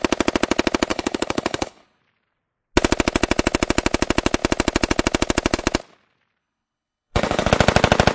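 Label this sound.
rifle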